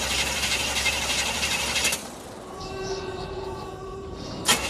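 Pickup truck engine running just after being started, a loud, even rumble. About two seconds in it drops away to a quieter stretch with a faint steady hum. Near the end it cuts back in with a sharp click.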